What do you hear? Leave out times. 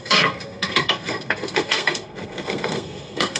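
Metal clicking and rattling from handling pieces at a steel bench vise: an irregular run of sharp ticks and small knocks.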